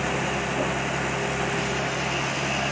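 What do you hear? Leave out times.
Heavy truck diesel engine idling steadily.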